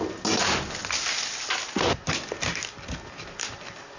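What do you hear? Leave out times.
Rotted mobile-home floor decking being broken and pried out by hand: repeated cracking, knocking and thuds of wood at an irregular pace.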